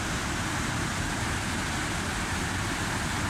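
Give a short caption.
Duwili Ella waterfall pouring into its plunge pool: a steady, even rush of falling water.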